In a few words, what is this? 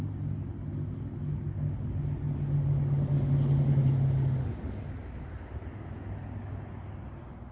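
engine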